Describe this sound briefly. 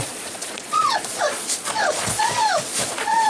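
Rough collie puppies about five weeks old at play.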